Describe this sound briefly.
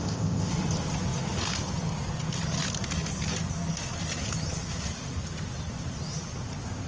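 Steady outdoor background noise with a low hum, broken by scattered sharp clicks and rustles.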